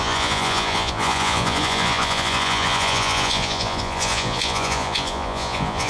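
Airsoft guns firing across the field: a run of small rapid clicks over a steady hiss, with three louder sharp cracks in the second half.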